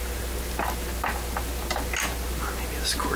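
A few sharp clicks and light knocks as the PYE Columbia 360's metal power-supply chassis is handled and fitted against the record player's wooden cabinet. The loudest click comes just over two seconds in.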